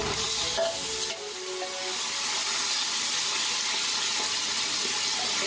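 Raw pork cubes sizzling as they drop into hot oil in a wok and are stirred with a metal spoon; the sizzle grows louder and steadier about a second in.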